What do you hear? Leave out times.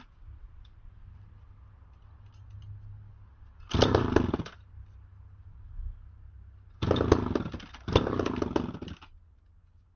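McCulloch Pro Mac 700 two-stroke chainsaw being started: three short bursts before the engine catches and keeps running.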